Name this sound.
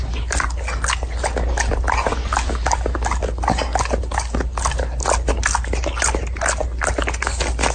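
dog chewing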